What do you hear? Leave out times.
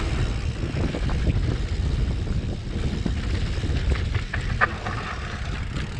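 Wind buffeting the action-camera microphone over a Specialized Stumpjumper mountain bike's knobby tyres rolling fast on a dry dirt trail, with scattered clicks and rattles from the bike.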